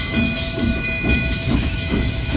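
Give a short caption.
Double-headed Durango & Silverton K-28 2-8-2 narrow-gauge steam locomotives passing close by at slow speed: rhythmic exhaust chuffs and wheel clacks.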